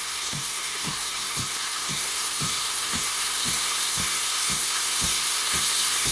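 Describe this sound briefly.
Espresso machine steam wand purging vinegar descaling solution.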